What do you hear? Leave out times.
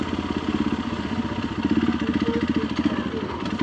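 Motorcycle engine running steadily at moderate speed, its exhaust beat a fast even pulse.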